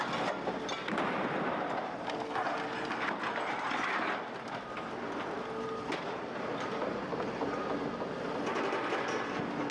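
Liebherr R930 demolition excavator running as its hydraulic shear works on a building, with steady engine and hydraulic noise under cracking and clattering of breaking material. Sharp knocks stand out about one, three, six and nine and a half seconds in.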